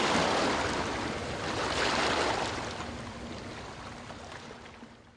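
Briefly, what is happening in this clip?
Ocean waves washing in and drawing back.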